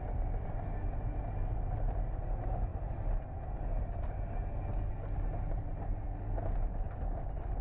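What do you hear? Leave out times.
Toyota LandCruiser driving along a rough dirt 4WD track, heard from inside the cabin: a steady rumble of engine and tyres.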